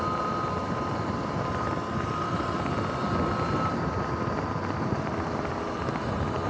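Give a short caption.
Sur-Ron X electric dirt bike's motor and drive whining.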